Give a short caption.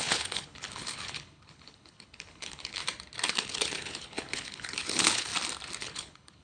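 Clear plastic packaging bag crinkling and rustling in irregular bursts as it is handled and opened, with some tearing.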